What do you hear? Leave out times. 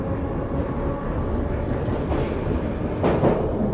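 Metro train running.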